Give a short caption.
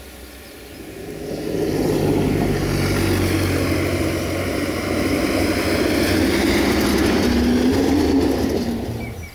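A motor vehicle driving past.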